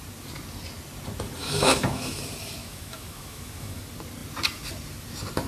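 A brief swish of hand and thread rubbing against cross-stitch fabric about two seconds in, followed by a couple of faint taps near the end.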